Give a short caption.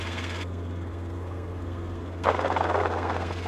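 Helicopter in flight heard from inside the cabin: the rotor and engine make a steady low drone.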